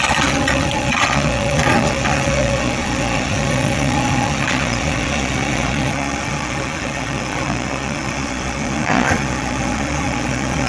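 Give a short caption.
Diesel engine of a Volvo crawler excavator running steadily.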